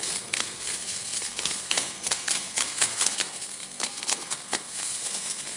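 Black bubble-wrap packaging being cut and peeled off a cardboard box: crinkling plastic with many sharp, irregular crackles and clicks, thickest in the middle of the stretch.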